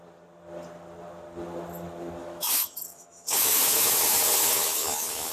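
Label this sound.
wire brush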